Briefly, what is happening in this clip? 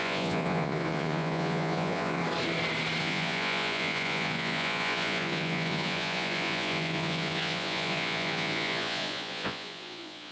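Shark vacuum cleaner running steadily over carpet with a motor hum.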